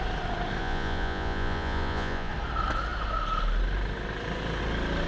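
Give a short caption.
Rental go-kart running flat out, heard onboard.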